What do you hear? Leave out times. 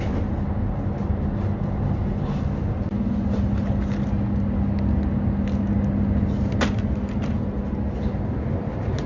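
Metal shopping trolley rolling and rattling over a supermarket floor, over a steady low hum.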